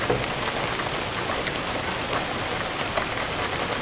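Steady rain falling, with scattered individual drops ticking close by.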